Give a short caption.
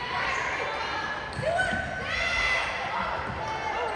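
Volleyball rally in a gym.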